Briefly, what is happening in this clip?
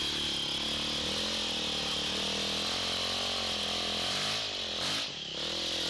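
Trail motorcycle engine revving hard in repeated surges, its pitch rising and falling as it is ridden over rocks.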